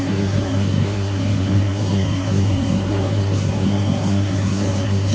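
Steady low electrical hum with faint background hiss.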